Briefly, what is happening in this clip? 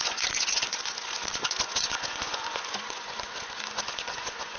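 Scissors cutting through the foil-lined cardboard of a flattened Pringles can, a dense run of rapid crackling snips and foil crinkles.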